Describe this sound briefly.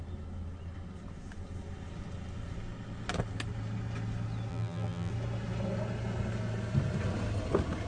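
Vehicle engine idling steadily.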